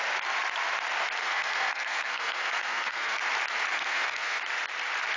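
Large audience applauding, a dense, steady clapping that grows louder near the end.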